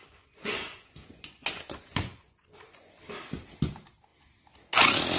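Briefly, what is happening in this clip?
Corded hammer drill with a masonry bit boring an anchor hole into a concrete floor.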